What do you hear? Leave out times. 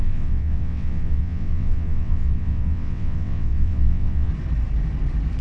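In-cabin driving noise of a Suzuki Every Wagon DA17W with its R06A turbo engine: a steady low rumble of engine and tyres on the road at cruising speed.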